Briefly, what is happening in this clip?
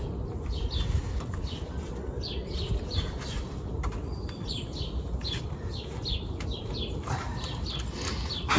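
Birds chirping and singing.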